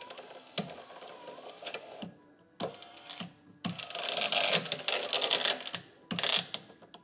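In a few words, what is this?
window regulator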